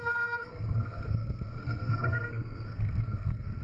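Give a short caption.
Mountain bike descending a loose gravel track.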